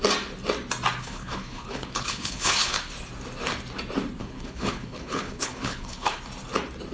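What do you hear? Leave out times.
Crunching of soft, snow-textured ice being bitten and chewed: a dense run of crisp crackles, with several louder bites that come and go.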